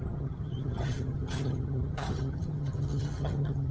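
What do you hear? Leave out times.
Steady low rumble of a passenger train in motion, heard from inside the car, with scattered light clicks and rattles.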